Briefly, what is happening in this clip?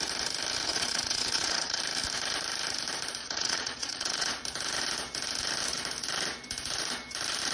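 MIG welding arc crackling on steel, run with 0.023-inch solid wire under 75/25 shielding gas.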